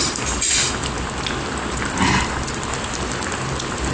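Pot of thick red lentil dal boiling, a steady bubbling with many small pops. Two louder short hissing puffs come about a second and two seconds in.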